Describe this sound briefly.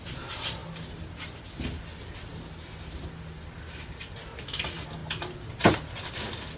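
Light handling sounds of glued wooden strips being turned and set into a bending jig: scattered faint clicks and knocks.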